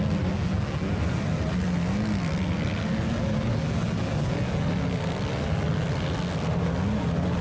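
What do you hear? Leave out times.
A large pack of off-road racing motorcycles running together on sand, many engines revving at once in a continuous loud din. Their pitch keeps rising and falling as riders work the throttle up the dune.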